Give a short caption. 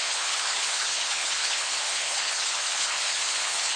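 Heavy falling water splashing onto wet, mossy rock in a dense, even hiss that stays steady without a break.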